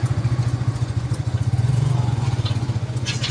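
Vehicle engine idling with a steady, fast low putter that swells briefly about halfway, with two sharp knocks near the start and a few lighter clicks near the end.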